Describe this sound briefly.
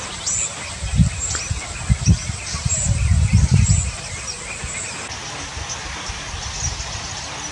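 Small birds calling.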